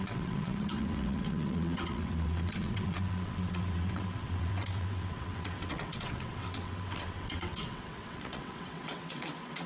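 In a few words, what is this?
wrench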